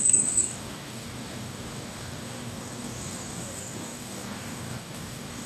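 Steady hiss of background room noise. A loud, high-pitched whine cuts off under half a second in, and faint high chirps come through a couple of times later.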